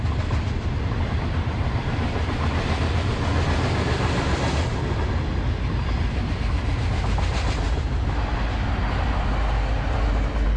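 Freight train of open-top hopper cars rolling past: a steady rumble and clatter of steel wheels on rail. Near the end, the BNSF diesel locomotives at the rear of the train pass.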